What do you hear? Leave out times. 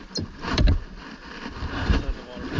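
Handling noise from a fishing rod and reel fighting a yellowtail: irregular knocks and rustling as the fish is reeled up beside the boat.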